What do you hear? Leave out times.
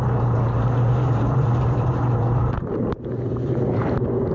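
Running dishwasher heard from inside the tub: the wash pump motor gives a steady low hum under the hiss and splash of water jets striking the rack and the waterproof camera, muffled by the camera's waterproof housing.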